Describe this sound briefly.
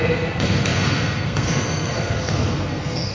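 Rubber dodgeballs bouncing now and then on a wooden sports-hall floor, a handful of separate knocks echoing in the large hall.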